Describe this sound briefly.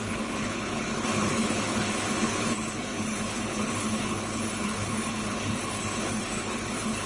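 Steady mechanical drone of an industrial pulsed UV laser machining station at work on carbon fibre reinforced polymer.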